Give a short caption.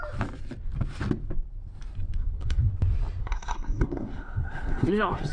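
A rooster crowing.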